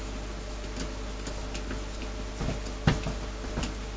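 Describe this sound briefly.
Scattered light clicks and taps of plastic parts being handled as a mains cable and its clamp are pressed into a power tool's housing, over a steady low hum.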